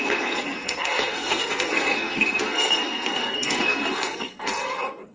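Stainless steel cups shuffled quickly across a wooden floor: continuous sliding and scraping with frequent metallic clinks and knocks. It stops suddenly near the end.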